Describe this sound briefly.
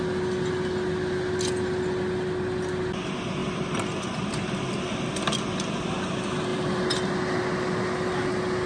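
Scrap metal pieces, broken cylinder sleeves and gear parts, clinking sharply now and then as they are picked through and gathered, over a steady mechanical hum with a constant tone.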